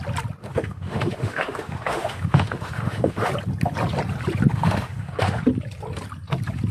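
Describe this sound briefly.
Water slapping against the hull of a small outrigger boat, with wind buffeting the microphone in uneven gusts.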